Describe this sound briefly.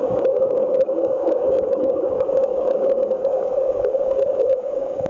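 Muffled underwater noise picked up by a submerged camera.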